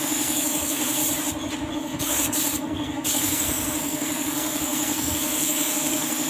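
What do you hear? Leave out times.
Gravity-feed paint spray gun hissing as it sprays a car's body panels.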